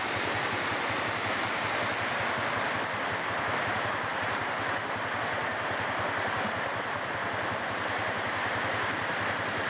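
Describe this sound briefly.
Muddy floodwater rushing and churning, a loud, steady, continuous wash of water noise.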